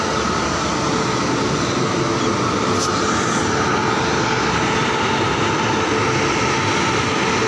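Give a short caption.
Sampoorna Kranti Express passenger train running on the rails, heard from inside a general-class coach: a steady rumble of wheels on track with a thin high whine.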